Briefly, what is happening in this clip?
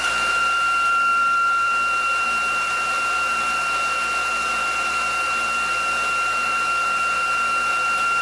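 Bench-top generator prototype and its electric drive motor running: a steady high electrical whine over a fan-like hiss.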